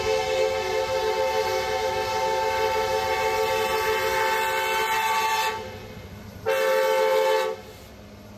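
Norfolk Southern freight locomotive's air horn sounding for a grade crossing: a long blast of about six seconds, a short blast about six and a half seconds in, then another long blast starting near the end.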